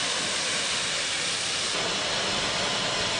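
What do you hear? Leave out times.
A standing GWR Castle Class 4-6-0 steam locomotive with a loud, steady hiss of escaping steam.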